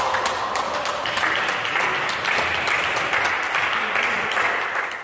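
Applause, a dense run of hand claps, fading out near the end.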